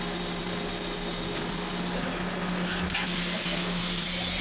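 Engine lathe running and turning a large steel crusher shaft: a steady motor hum under an even hiss.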